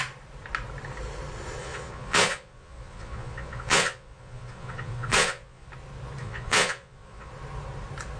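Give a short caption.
Taurus PT24/7 airsoft pistol working under trigger pulls.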